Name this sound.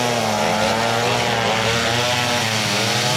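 chainsaw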